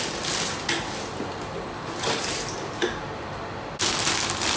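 Clear plastic bag rustling and crinkling as a plastic soap dispenser is unwrapped, with a few light clicks from the plastic housing being handled.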